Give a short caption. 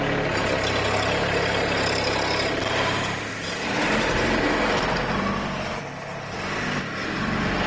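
Mahindra 1626 compact tractor's engine running steadily while digging pond clay.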